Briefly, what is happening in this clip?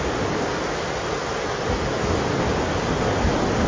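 Thunderstorm ambience: a steady rushing noise with slow swells in the low rumble.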